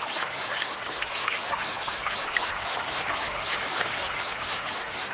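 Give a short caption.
Rapid-fire 'tembakan' calls of small cici songbirds (ciblek, ciwah and cigun).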